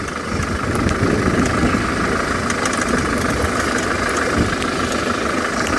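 Open safari game-drive vehicle's engine running as it drives slowly forward over grass, getting louder over the first second and then steady. A few sharp clicks sound around a second in and near the end.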